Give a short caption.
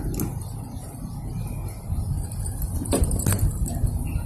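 Slate pencils being snapped into short pieces by hand: irregular sharp clicks and snaps.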